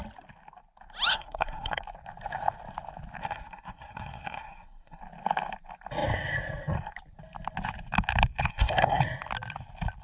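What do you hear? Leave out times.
A scuba diver breathing underwater.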